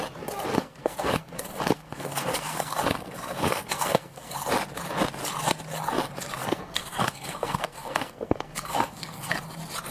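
Close-up crunching of soft crushed freezer frost being bitten and chewed, a dense run of irregular crackles, mixed with a metal spoon scraping through the ice in a stainless steel bowl.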